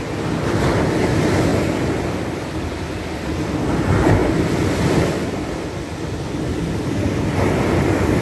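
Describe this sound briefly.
Sea waves breaking and washing up a pebble beach.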